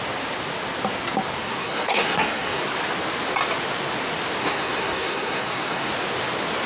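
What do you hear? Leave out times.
Steady rush of a shallow forest stream running over rocks. Scattered sharp clinks and knocks sound over it.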